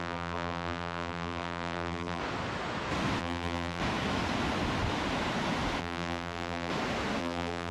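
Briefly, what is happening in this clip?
The Baspa River rushing over rocks in a steady, unbroken roar of water.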